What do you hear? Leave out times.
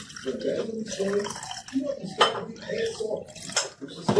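Water pouring from a plastic bottle into a plastic shaker cup.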